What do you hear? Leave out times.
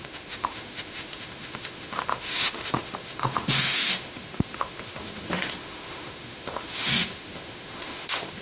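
A caged pet raccoon hissing in three short breathy bursts, with small clicks and rustles in between; an agitated, angry raccoon.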